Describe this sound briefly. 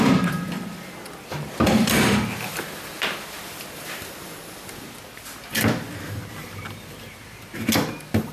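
Laundry being pulled out of the drum of an Eudora Luftikus front-loading washer-dryer into a plastic basket: fabric rustling.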